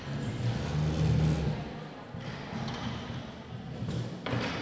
Dehrn, public hall, after funeral feast - after funeral feast, men moving chairs & tables
wed 06.08.2008, 17:00
after funeral feast in public hall, men moving chairs and tables back to the store